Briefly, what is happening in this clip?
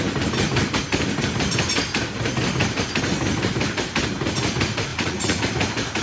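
Covered goods wagons of a loaded Indian Railways freight train rolling past at trackside: a steady rumble of steel wheels on the rails with a continuous clickety-clack of clanks and knocks as the wheels cross rail joints.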